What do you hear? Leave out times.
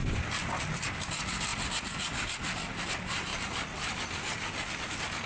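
Handsaw cutting across a wooden door rail.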